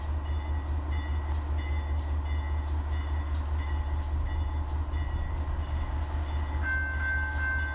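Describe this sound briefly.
Diesel locomotive of a slow-moving ballast work train running with a steady low rumble.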